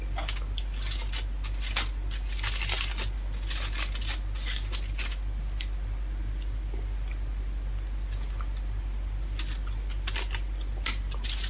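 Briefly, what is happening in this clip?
Fingers picking the last bits of crispy fried dried milkfish (daing na bangus) off aluminium foil, making a run of small crackles, clicks and foil crinkles.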